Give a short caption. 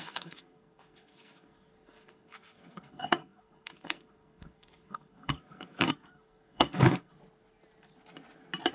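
Hands working potting compost into plastic seedling cell trays with a small hand trowel: scattered light clicks and knocks of plastic and metal.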